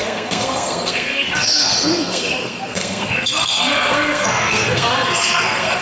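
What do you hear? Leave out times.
Handball match sounds in a large sports hall: the ball bouncing on the court floor with sharp knocks, short high shoe squeaks, and players shouting, all echoing in the hall.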